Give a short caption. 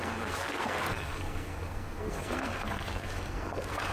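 Small waves of the calm Thermaic Gulf in the Aegean Sea lapping in four splashes.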